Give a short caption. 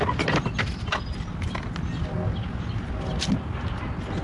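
Cordless drill driving bolts on a push mower's engine during reassembly after a flywheel and flywheel-key replacement.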